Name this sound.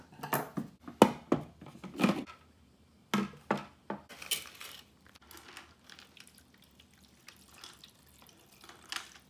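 plastic packaging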